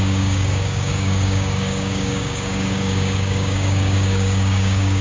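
A steady low mechanical hum of an engine or motor running, even in pitch and level, over a light hiss.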